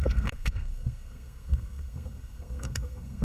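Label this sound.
kayak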